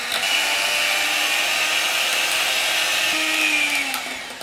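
Electric hand mixer running at high speed, its beaters whipping eggs and sugar in a glass bowl toward a thick foam for a génoise sponge. The motor note shifts a little past three seconds in, and the sound dies away near the end.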